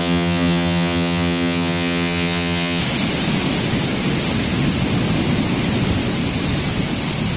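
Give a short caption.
Thunderstorm: low rolling thunder over a steady hiss.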